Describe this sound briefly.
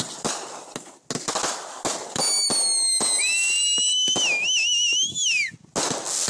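Fireworks going off in a dense run of sharp cracks and bangs.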